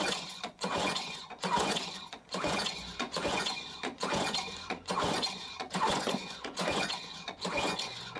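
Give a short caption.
Craftsman lawnmower's 6.75 HP Tecumseh engine being pull-started again and again, about a dozen quick, evenly spaced pulls, each a short surge of rope and engine cranking that dies away without the engine catching. With the blade removed, the engine will not start.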